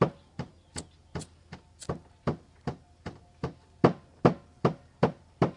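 Steady rhythmic knocking, about two to three sharp knocks a second, a hard tool striking a hard surface; the knocks are loudest a little past the middle.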